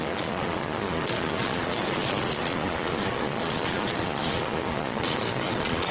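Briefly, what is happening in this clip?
Light scattered clicks and taps of baked scones being set down on a perforated metal baking tray by gloved hands, over a steady low kitchen hum.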